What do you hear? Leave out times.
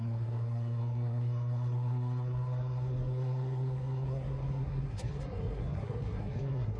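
Manual truck's engine and road noise heard from inside the cab under throttle. The engine note climbs slowly as the truck gathers speed, levels off.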